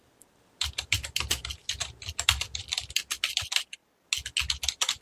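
Typing on a computer keyboard: a faint, quick run of key clicks starting about a second in, with a short pause near the end before the typing resumes.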